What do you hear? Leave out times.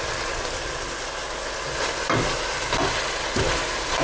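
A pot of chicken with curry aromatics sizzling faintly and steadily on the stove.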